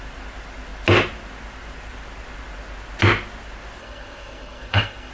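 Three sharp strikes of a mallet on a thin flat leather stamping punch, driving an impression into tooling leather, about two seconds apart and each a little quieter than the last.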